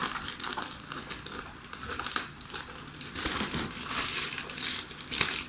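Plastic courier pouch crinkling and rustling in irregular bursts as it is cut with scissors and pulled open by hand.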